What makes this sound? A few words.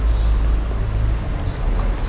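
bird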